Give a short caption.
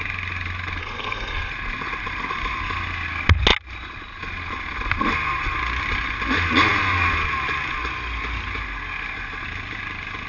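ATV engine running steadily as the quad travels a dirt trail.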